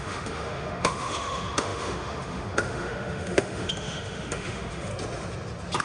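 Pickleball rally: sharp pops of paddles striking the plastic ball and the ball bouncing on the court, about eight hits at an uneven pace of roughly one a second, over a steady low hum.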